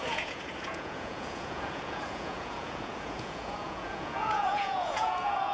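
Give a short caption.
Footballers' voices calling on an outdoor pitch over steady background noise.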